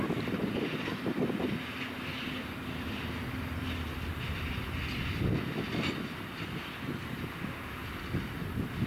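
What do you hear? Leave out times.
SM42 diesel-electric shunting locomotive running with a steady low drone as it slowly hauls a string of open coal wagons, with several short low rumbles over it.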